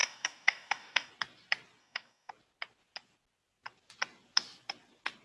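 A series of faint, sharp clicks, about three a second, slowing slightly, with a short pause about three seconds in before they start again.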